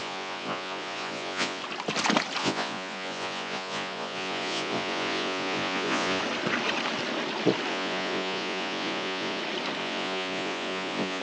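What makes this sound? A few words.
creek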